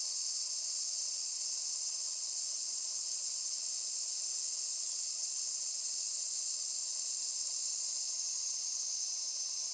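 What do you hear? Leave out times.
Cicadas calling in chorus.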